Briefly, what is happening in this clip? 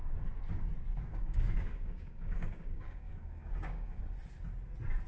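London bus in motion, heard from inside the passenger cabin: a steady low engine and road rumble.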